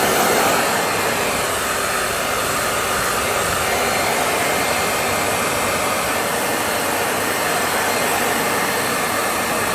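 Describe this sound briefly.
Hair dryer running steadily while a puppy is dried after its bath.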